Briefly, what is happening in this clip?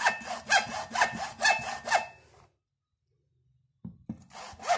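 Hacksaw cutting into the plastic case of a motorcycle battery in quick back-and-forth strokes, in four spells with short pauses between.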